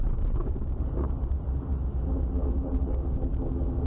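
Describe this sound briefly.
Jeep Wrangler TJ driving at low speed on wet town streets, heard from inside the cabin: a steady, loud low engine and road rumble with a few light ticks.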